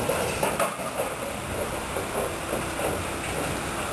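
Longhorn cattle moving inside a wooden-slatted stock trailer, with hooves and bodies clattering and knocking against the boards over a steady low rumble.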